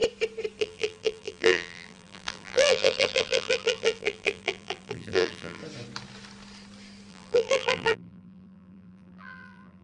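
Rapid, high-pitched laughter in three bouts, about five or six laughs a second, with a sharp in-breath between the first two. Near the end there is a short, faint meow.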